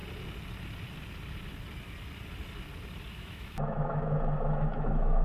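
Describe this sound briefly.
Nissan Navara's 190 PS diesel engine running as the pickup crawls slowly over grass, heard from behind at a moderate level.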